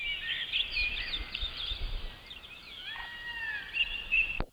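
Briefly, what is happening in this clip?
Songbirds singing: a steady stream of high chirps and short gliding whistled phrases.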